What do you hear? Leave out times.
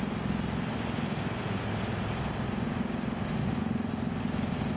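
A drum wood chipper and an excavator running together: a steady, loud machinery drone with a low engine hum that shifts in level now and then.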